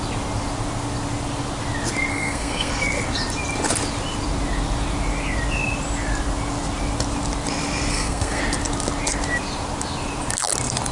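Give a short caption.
Hands handling a clear acrylic headlight protector and double-sided Velcro pads: scattered small clicks and crackles, with a louder cluster of sharp clicks late on as the plastic is offered up to the headlight.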